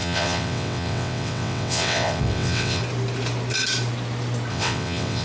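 Light clicks and clinks of paintbrushes being handled among paint tubes and tools on a table while a thinner brush is chosen. There are a few separate taps, the loudest about three and a half seconds in, over a steady low hum.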